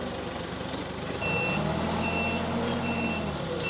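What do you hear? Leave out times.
Forklift running.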